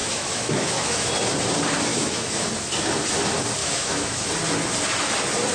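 Fire hose spraying water in a steady, loud rushing hiss.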